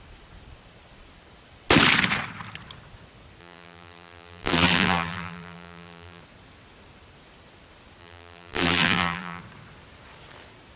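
Three shots from an 1858 Remington Navy .36-calibre black-powder revolver, spaced about three and four seconds apart. Each shot dies away over about a second.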